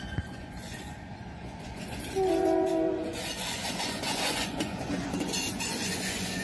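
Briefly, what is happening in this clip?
Freight train passing close by.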